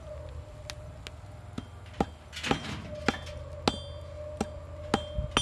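Blacksmith's hand hammer striking steel on an anvil: about ten irregular blows roughly half a second apart, quickening into a fast cluster near the end, several with a bright metallic ring.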